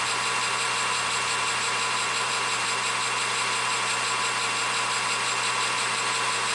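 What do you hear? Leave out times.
Metal lathe running at a steady speed, its chuck spinning a small steel pin. It makes an even hum with a high whine.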